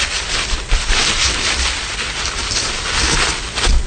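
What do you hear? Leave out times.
Tissue paper being unwrapped by hand from a small doll part: irregular rustling and crinkling, with a few sharper crackles.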